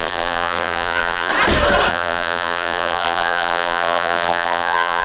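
Studio audience laughing throughout, with a thud just after the start and a heavier thud about one and a half seconds in.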